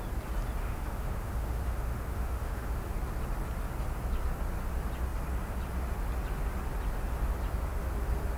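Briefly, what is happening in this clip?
Steady low rumble of outdoor background noise, with no distinct event standing out.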